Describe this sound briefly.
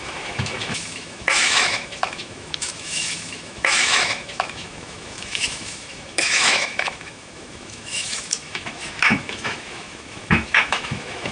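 Cooking handling sounds: small ceramic dishes clink and are set down, and ingredients are tipped into a small metal cauldron.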